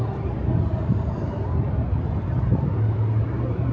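Road traffic on a multi-lane city street: cars passing below, heard as a steady low rumble.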